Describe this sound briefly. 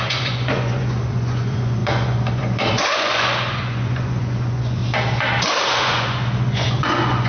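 Ratchet wrench clicking in several short bursts as it loosens the bolts holding the gearbox assembly and inspection cover, over a steady low hum.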